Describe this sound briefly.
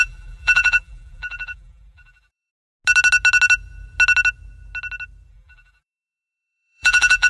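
Smartphone alarm tone ringing.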